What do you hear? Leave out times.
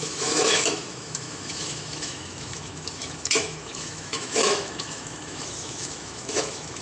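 Metal spatula scraping and clacking against the sides and base of an aluminium pressure cooker as meat is stirred, over a frying sizzle.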